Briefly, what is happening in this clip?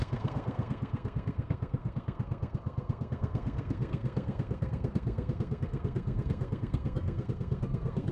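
A small outrigger fishing boat's engine running with a steady, rapid putter.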